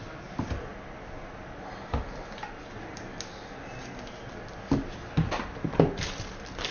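Trading cards and their clear plastic sleeves being handled: faint rustling with a few light clicks and taps, growing busier in the last couple of seconds.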